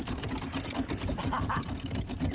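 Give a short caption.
Hand water pumps worked fast, water gushing and splashing down the troughs of a duck-race game, with many quick clacks and splashes over a steady low hum.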